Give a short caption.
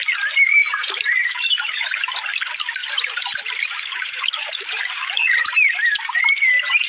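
Many small songbirds chirping and calling in rapid, overlapping bursts over a steady hiss of running water.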